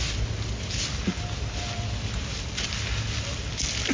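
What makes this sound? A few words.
footsteps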